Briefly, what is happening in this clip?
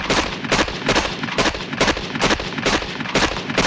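Rapid small-arms gunfire on a firing range, many sharp shots in quick succession.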